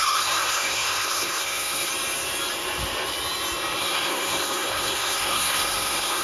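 Handheld circular saw ripping a long cut along a 2x lumber board, running steadily through the wood and stopping shortly before the end. It is cutting a taper along the board for a sloped channel form.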